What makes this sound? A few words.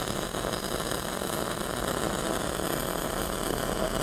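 MIG welder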